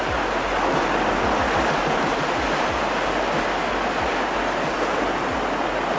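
Ocean surf: a steady rushing wash of waves rolling in, swelling slightly about one and a half seconds in.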